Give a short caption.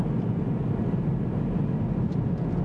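Car driving along a road, heard from inside the cabin: steady low tyre and engine noise.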